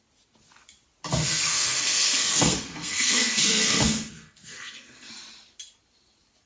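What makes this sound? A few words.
water tap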